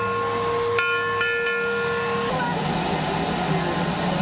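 Steam locomotive whistle sounding a chord of several notes, with a sharp bell-like strike about a second in; the whistle cuts off with a slight drop in pitch about two and a half seconds in, leaving a steady hiss.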